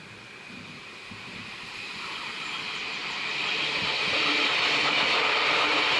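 CFL Stadler KISS double-deck electric multiple unit approaching and passing close, its wheel and rail noise growing steadily louder.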